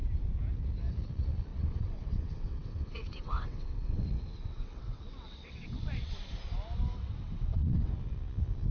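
Wind buffeting the microphone in gusts on an open slope. Over it runs a faint, high, slightly falling whistling whoosh that swells about five and a half seconds in, as the RC glider's airframe passes close overhead.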